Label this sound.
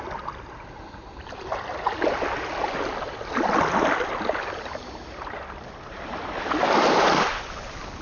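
sea waves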